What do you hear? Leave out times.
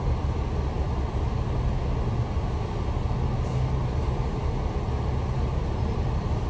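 Steady drone inside a Citybus bus in service: engine and road noise mixed with loud air-conditioning, with a few faint clicks now and then.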